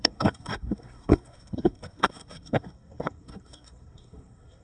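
Light knocks and clacks of wooden frame pieces, spacers and clamps being handled during glue-up, coming thick and irregular for about three seconds and then thinning out. Faint bird chirps are heard near the end.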